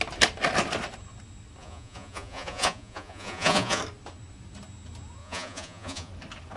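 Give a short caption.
A VHS cassette being pushed into the tape slot of a TV/VCR combo: several clusters of plastic clicks and clunks as the tape and the loading mechanism go in.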